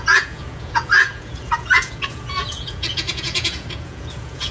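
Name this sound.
guineafowl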